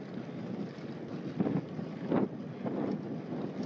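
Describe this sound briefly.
Wind buffeting the microphone over the rumble of mountain bike tyres rolling fast on a dirt and gravel trail, with scattered knocks and rattles as the bike hits bumps.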